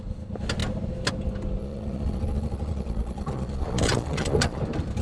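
Mini truck's small engine running and pulling away under load, nearly stalling but kept running. A few sharp clicks and knocks sound over it, about half a second in and again near the end.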